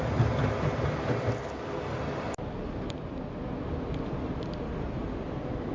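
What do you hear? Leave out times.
A Prague tram heard from inside while riding, its motors and steel wheels on the rails running steadily.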